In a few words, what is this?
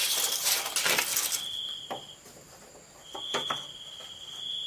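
insect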